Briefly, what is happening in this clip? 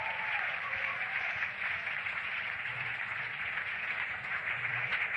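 Live rock club audience applauding between songs.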